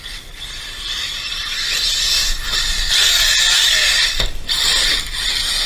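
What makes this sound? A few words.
RC truck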